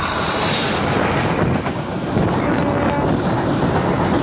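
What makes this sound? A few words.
passenger train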